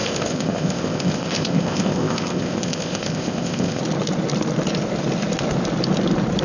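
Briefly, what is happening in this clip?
Wood logs burning in a fireplace: a faint steady hiss of flames with scattered small crackles, and now and then a louder pop.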